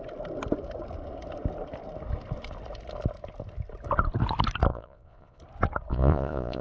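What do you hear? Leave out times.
Seawater gurgling and sloshing.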